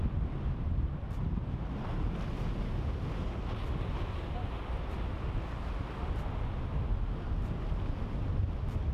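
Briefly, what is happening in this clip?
Sea surf washing and breaking over the rocks of a jetty, under heavy wind buffeting the microphone with a steady low rumble.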